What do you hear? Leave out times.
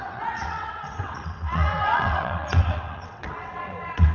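Volleyball gym din: many overlapping voices calling and chattering, with repeated thuds of volleyballs being hit and bouncing on the hardwood floor, echoing in the large hall.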